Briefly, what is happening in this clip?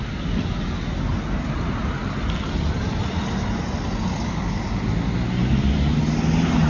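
City street traffic: cars passing one after another, their engine and tyre noise swelling and fading with each pass.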